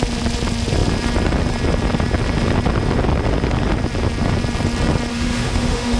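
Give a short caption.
Multirotor drone's motors and propellers humming at a steady pitch, heard through the camera carried on the drone, over a constant rush of air noise.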